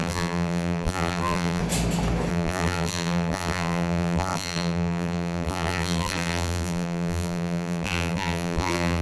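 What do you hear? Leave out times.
Irregular knocks and clicks of a kitchen knife on a cutting board as vegetables are sliced.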